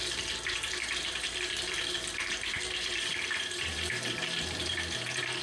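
Breaded chicken fillets deep-frying in hot oil: a steady crackling sizzle with many small pops.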